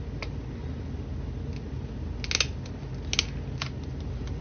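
A few short crackles and clicks from a roll of duct tape being handled, with two sharper crackling bursts about halfway through.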